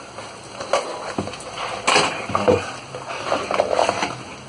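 Knife cutting the seal of a cardboard box, then the box being handled by hand: a few sharp clicks and taps with rustling scrapes in between.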